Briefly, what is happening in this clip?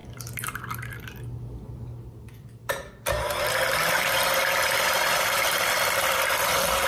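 Electric hand mixer whipping cold whipping cream in a glass bowl.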